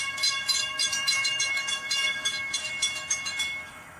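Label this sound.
crossing bell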